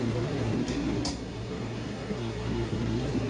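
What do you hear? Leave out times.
Two halves of a 285 series Sunrise Express sleeper train coupling.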